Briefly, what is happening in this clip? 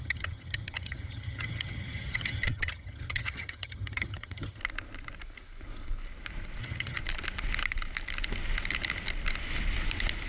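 Mountain bike descending a rough dirt trail at speed, heard from a helmet-mounted camera: a constant clatter of chain and frame knocks over bumps, tyres hissing on dirt, and wind buffeting the microphone.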